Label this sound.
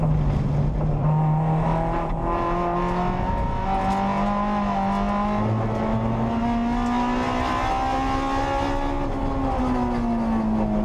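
race car engine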